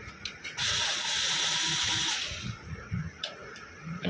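Ceiling fan motor casing being handled on the workbench during reassembly: two light clicks, then a steady hissing rush about a second and a half long, then a few soft knocks.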